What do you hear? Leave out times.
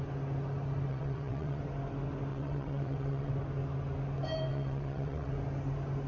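TK Endura hydraulic elevator car travelling up.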